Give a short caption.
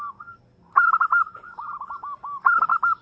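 Female zebra dove (perkutut) calling.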